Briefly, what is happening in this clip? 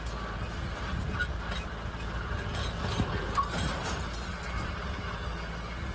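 Tractor engine running steadily under load at about 1650 rpm while pulling a 1st Products ND-60T Multi-drill through a planting pass.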